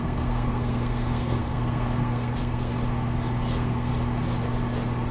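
Graphite pencil scratching across sketchbook paper in many short, quick strokes as feathered wings are sketched. A steady low electrical hum runs underneath.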